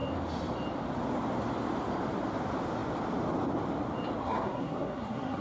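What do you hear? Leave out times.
Hankyu 5300 series electric train running slowly past.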